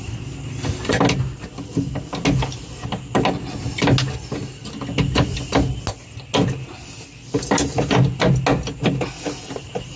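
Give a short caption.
Irregular metallic clicks and knocks of hand tools working on the vehicle's clutch hydraulics, over a low background hum.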